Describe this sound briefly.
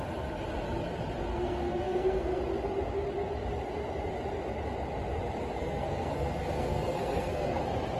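A JR electric commuter train pulls out of the platform, its motors rising in pitch and getting louder as it gathers speed.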